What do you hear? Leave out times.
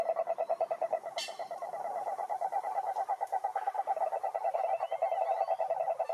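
A chorus of cururu toads: several males giving long, pulsing trills that overlap at slightly different pitches.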